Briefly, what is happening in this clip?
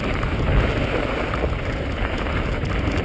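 Mountain bike riding over a snow- and ice-covered rocky singletrack, heard from a camera on the moving bike or rider: a steady crunching crackle of tyres on snow with many small rattles and a low rumble.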